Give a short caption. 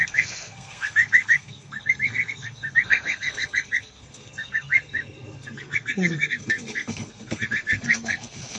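Poultry calling: bursts of four to six rapid, high chirps that repeat throughout.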